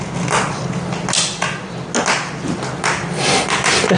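Handling noise: a string of irregular clicks, taps and rustling scrapes, several a second.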